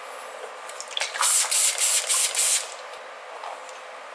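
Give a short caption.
Haircut sounds on wet hair: scattered clicks of a comb and scissor blades working through the hair.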